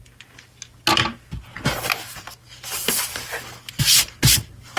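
Handling sounds from a laptop and a screwdriver on a plastic cutting mat: a few clicks and a sharp tap, then short scrapes and rubs, with two louder scrapes about four seconds in.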